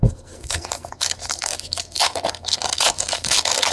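Foil trading-card pack wrapper being crinkled and torn open by hand: a light knock near the start, then a dense run of sharp crackles and rips from about a second in.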